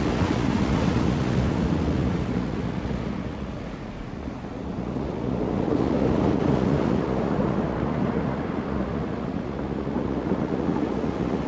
達仁鄉南田村, Taitung County - Rolling stones
Sound of the waves, Rolling stones
Zoom H2n MS +XY